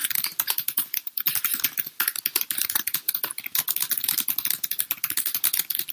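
Typing on a computer keyboard: a fast, steady stream of keystrokes that breaks off about five and a half seconds in, followed by a few scattered key presses near the end.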